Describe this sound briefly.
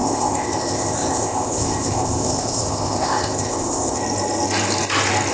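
Chopped onions sizzling in oil in an aluminium pot, being sautéed toward golden brown: a steady hiss that grows slightly louder, with a few faint crackles. A steady low hum runs underneath.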